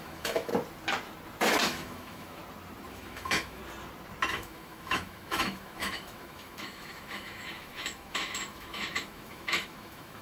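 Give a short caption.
Clattering and knocking of a stainless steel pot being handled at its rim.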